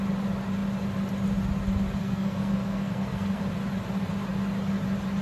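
Steady low mechanical hum, holding one constant pitch throughout.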